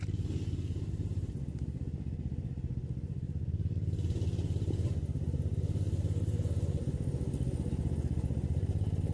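Coleman BT200X mini bike's single-cylinder four-stroke engine running steadily as the bike approaches, growing gradually louder as it nears.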